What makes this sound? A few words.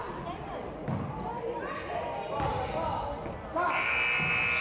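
buzzer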